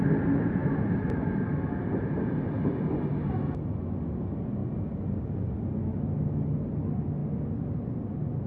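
ÖBB Railjet passenger train rolling slowly into the platform: a steady rumble of wheels on the rails, with a high whine that fades out about four seconds in.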